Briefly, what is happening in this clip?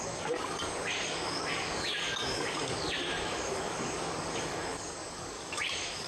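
Rainforest ambience.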